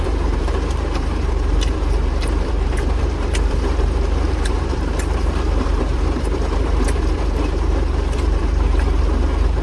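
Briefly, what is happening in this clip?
Steady low hum and hiss of a car cabin, with scattered small clicks throughout.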